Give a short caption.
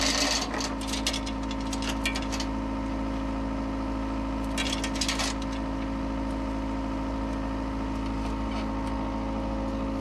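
Skid steer diesel engine running at steady revs.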